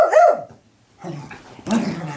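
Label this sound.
dog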